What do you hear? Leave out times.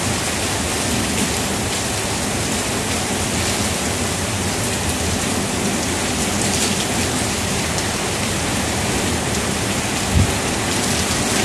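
Heavy rain falling steadily onto trees and hard surfaces, an even, unbroken hiss of drops.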